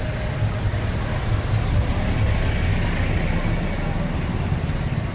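Busy street traffic passing close by: a steady low engine rumble with a wash of road noise, the rumble swelling about a half to two and a half seconds in as a vehicle goes past.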